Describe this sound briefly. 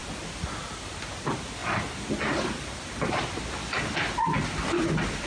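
A quiet room with scattered faint knocks, clicks and rustles of people moving about, irregularly spaced.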